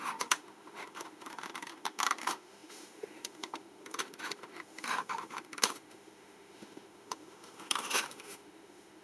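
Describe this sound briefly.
Hands unpacking a die-cast model car with scissors: scattered clicks, snips and crinkling of plastic and tape, in short clusters with pauses between.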